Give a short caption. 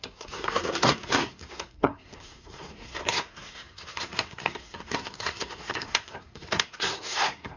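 A manila envelope being cut open with a knife and torn, with scraping, tearing and paper rustling in irregular bursts.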